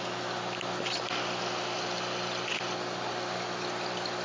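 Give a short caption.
Reef aquarium filtration running: hang-on-back filters trickling water into the tank over a steady pump hum.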